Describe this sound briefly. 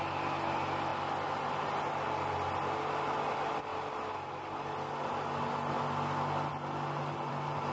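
Electric jigsaw running steadily as its blade cuts through a thick block of blue foam.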